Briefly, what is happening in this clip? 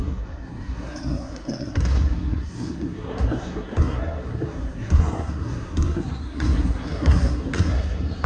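Basketballs bouncing irregularly on a hardwood gym floor, echoing in a large sports hall, with scattered short high sneaker squeaks and players' voices.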